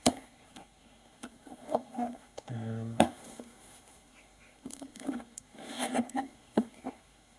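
Scattered sharp clicks and light knocks from an Abus cable combination lock being handled in the hands.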